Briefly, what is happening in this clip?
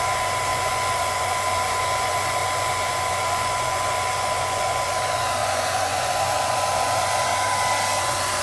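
Handheld hair dryer running steadily: a constant rush of air with a high whine.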